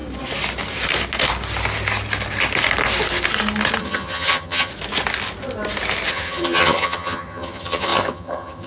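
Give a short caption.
Mail packaging being torn open and handled: paper and plastic tearing and crinkling in short, irregular rustles.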